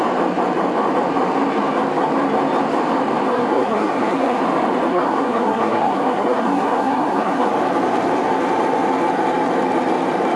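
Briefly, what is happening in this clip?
G scale model steam train running along its track, heard in a steady, even din of a large exhibition hall.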